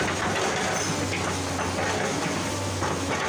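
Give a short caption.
SANY hydraulic excavator's diesel engine running steadily under load as it pushes over oil palm trees. Frequent sharp cracks and clicks come from the trunks and fronds breaking.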